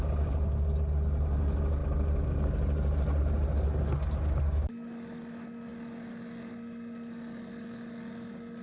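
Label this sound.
excavator engine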